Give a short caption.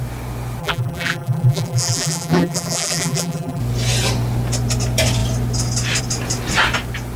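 Rummaging in a refrigerator: scattered clinks and knocks of containers and bursts of crinkling plastic, with a steady low hum underneath.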